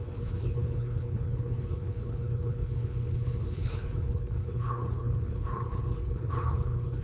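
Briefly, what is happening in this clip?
Steady low background rumble with a constant hum, with a few short faint squeaks and two soft hisses.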